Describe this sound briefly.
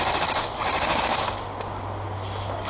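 Airsoft gun firing full-auto in rapid bursts.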